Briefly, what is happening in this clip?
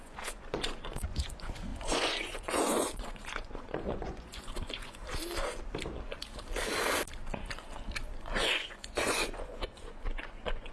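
Close-miked eating of sauce-glazed pork spare ribs: repeated biting, chewing and wet mouth sounds, with louder bites now and then. Gloved hands handle and pull the meat apart.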